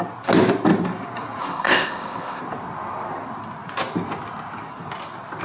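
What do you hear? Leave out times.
Scattered knocks and clicks of bar clamps being handled, slid and tightened on a wooden workbench.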